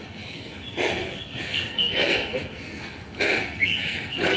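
A woman breathing hard from exertion during squats and burpees, with a sharp exhalation about once a second, five in all. Birds chirp in the background.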